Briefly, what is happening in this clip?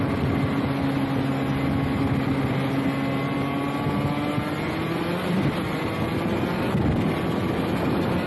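KZ shifter kart's 125 cc two-stroke engine at racing speed, its pitch repeatedly climbing under throttle and dropping in steps through gear changes and braking.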